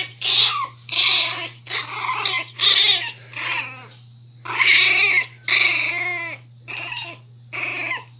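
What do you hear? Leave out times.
Angry miniature pinscher puppy growling and yapping in quick, repeated outbursts with short pauses between them, over a steady low hum.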